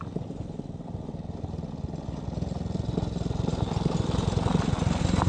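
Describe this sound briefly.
ATV engine running loud.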